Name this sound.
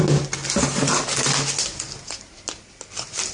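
foil packet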